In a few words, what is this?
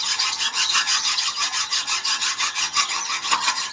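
chaff cutter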